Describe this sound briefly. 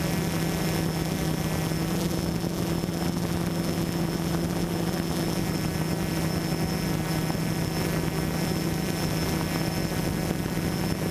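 DJI Phantom quadcopter's motors and propellers humming at a steady, unchanging pitch as it hovers, heard close up from the GoPro mounted on the drone.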